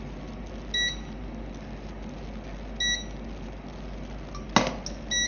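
Induction cooktop giving three short high beeps about two seconds apart, the alert it sounds while its zone is on with no pan on it, and a single sharp knock shortly before the last beep.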